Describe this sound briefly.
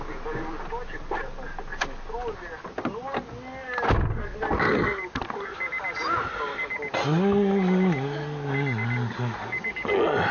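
Indistinct voices, with several sharp knocks and thumps as a car door is opened and shut.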